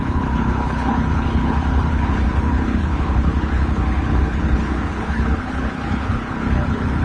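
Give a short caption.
Steady outdoor city background noise: a low, even hum of distant road traffic.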